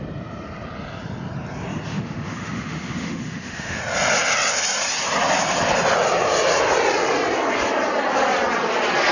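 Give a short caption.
Turbine engine of a radio-controlled Fly Eagle F-14 Tomcat model jet (a JetCat turbine) running in flight as the plane passes overhead.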